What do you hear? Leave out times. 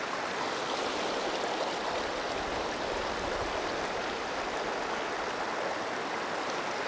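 Mountain stream running steadily, an even rush of water.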